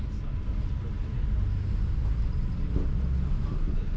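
London double-decker bus running along the road, heard from inside: a steady low rumble of engine and road noise.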